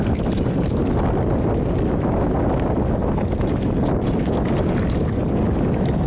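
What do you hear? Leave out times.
Mountain bike riding fast down a dirt singletrack: tyres rumbling over the dirt and the bike rattling and clicking over bumps, with wind buffeting the microphone.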